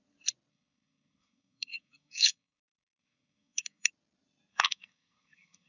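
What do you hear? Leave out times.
Light clicks and taps of small brass guard plates and wooden handle blocks knocking together and set down on concrete while a knife handle is dry-fitted onto the tang. About eight separate short taps.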